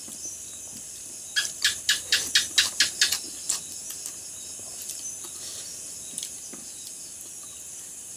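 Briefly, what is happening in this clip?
Close-up eating sounds of someone chewing chicken gizzards and rice: sharp mouth clicks and smacks scattered throughout.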